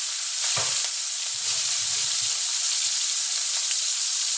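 Prawns frying in hot oil in a kadai: a steady, loud sizzle, with a single knock about a second in.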